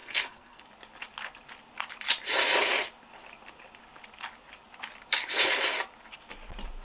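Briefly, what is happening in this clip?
Close-miked eating of black-bean-sauce noodles.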